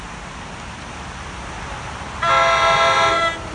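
Horn of an approaching commuter train: one blast of about a second, a chord of several steady notes, about two seconds in, over a steady low rumble.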